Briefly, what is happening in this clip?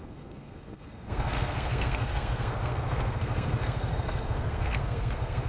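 Riding a motorcycle, heard from the rider's own microphone: a steady, fluttering wind rumble mixed with engine and road noise.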